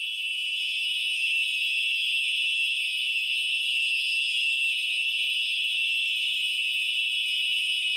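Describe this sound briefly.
Simplex 4901-9820 remote fire alarm horn sounding in alarm, a steady unbroken high-pitched blare, driven by the fire panel after a pull station was activated.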